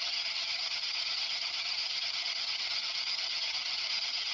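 Spirit box static: a radio scanning through stations gives a steady, loud hiss with no voices coming through.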